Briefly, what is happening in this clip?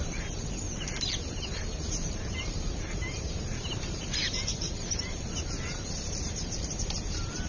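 Rural outdoor ambience: a steady high-pitched insect drone with scattered bird chirps and calls. A few sharp clicks stand out.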